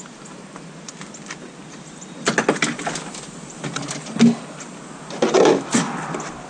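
Plastic pet carrier with a wire door being picked up and handled: clusters of clicks and rattles, with one sharper knock about halfway through.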